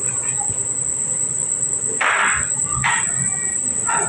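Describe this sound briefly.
Steady high-pitched drone of night insects, with five short scraping noises from plastic milk bottles and cups being handled.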